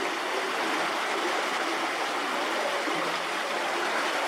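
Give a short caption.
Steady, even rushing noise with no separate events, like running water or wind.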